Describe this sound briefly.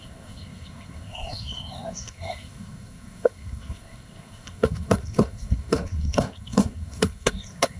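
Cleaver chopping limes on a round wooden chopping block.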